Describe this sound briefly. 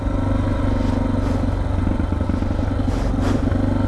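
Suzuki DR650's single-cylinder four-stroke engine running steadily at low road speed on a modified carburettor, airbox and exhaust, with occasional clicks and clatter from the loose rock track under the tyres.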